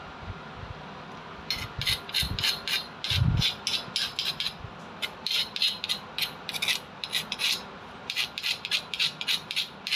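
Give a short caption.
Sambal being scraped and stirred in a rough stone cobek mortar.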